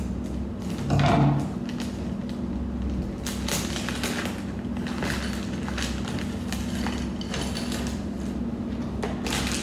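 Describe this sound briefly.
Crinkling and rustling of a Lego minifigure blind packet being cut and torn open, with irregular small clicks of the plastic parts being handled and set on a table.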